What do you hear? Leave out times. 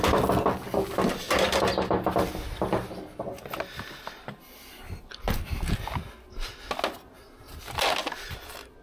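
A run of clatters, knocks and scrapes as load-securing gear is handled: hard plastic ratchet-strap corner protectors knocking together as they are stacked into a crate, and metal and wood knocking on the trailer's aluminium chequer-plate floor.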